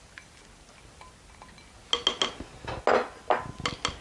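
Mixing bowls clinking against each other and the counter: a run of short, ringing clinks starting about halfway in.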